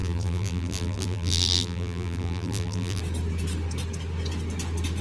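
Felt-tip marker writing on paper: a run of short, faint strokes, with one longer stroke about one and a half seconds in, over a steady low hum.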